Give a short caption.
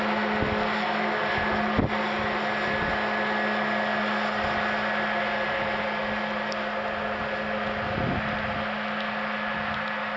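Blizzard Snow Cannon artificial-snow machine running at full output: a steady mechanical drone with a constant low hum.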